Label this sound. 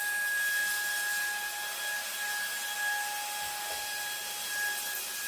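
vacuum cleaner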